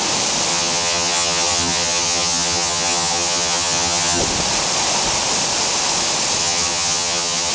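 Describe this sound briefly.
Rain falling steadily, a dense even hiss with no break.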